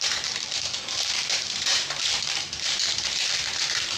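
Toy packaging being handled and unpacked from a cardboard gift box: irregular crinkling, crackling and small clicks, a few of them sharper taps.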